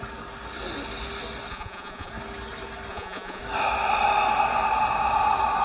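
A man's slow, deep breath in, heard as a faint hiss about a second in, then a longer, louder breath out starting about four seconds in and lasting about two seconds.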